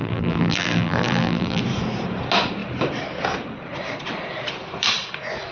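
Sliding glass window being handled and slid in its frame, with several sharp clacks.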